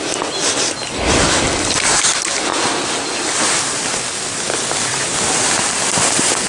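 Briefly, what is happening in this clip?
Close rustling and knocking handling noise with scattered clicks, in uneven bursts.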